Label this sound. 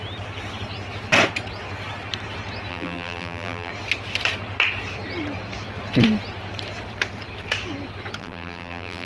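outdoor ambience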